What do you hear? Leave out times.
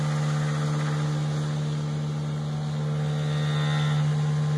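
Stepper motors of a homemade CNC router driving the machine's axes during a GRBL homing test: a few short stops and starts.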